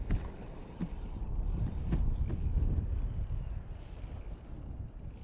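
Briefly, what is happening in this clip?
Fishing reel being cranked to bring in a hooked bass, with light mechanical clicks and a whirr. Wind rumbles on the microphone underneath.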